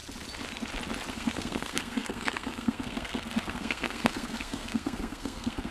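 Bicycle tyres rolling over a wooden boardwalk: a fast, uneven clatter of low knocks from the planks over a crackling hiss, with the odd sharper click.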